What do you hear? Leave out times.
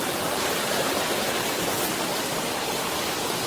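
Shallow river running over rocks: a steady rushing of water.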